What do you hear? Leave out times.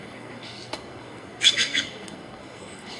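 Bird calling: three bursts of rapid, harsh notes.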